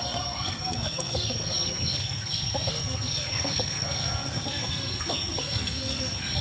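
Outdoor background of chickens clucking faintly, with rapid high chirps and a steady high-pitched whine.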